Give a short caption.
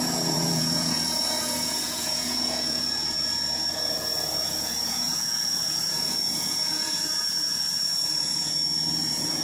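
Flybarless radio-controlled model helicopter hovering, giving a steady high whine.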